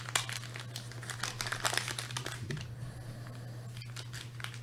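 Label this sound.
foil wrapper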